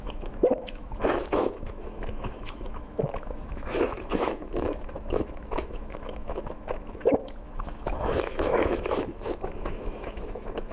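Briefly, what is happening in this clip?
Close-miked eating sounds: biting and chewing strips of chili-sauced pork, a steady stream of short mouth clicks and smacks.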